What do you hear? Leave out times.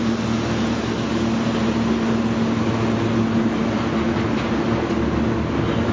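New York City Subway train of Budd R32 cars running along an underground station platform: a steady rumble of wheels on rail with a low hum.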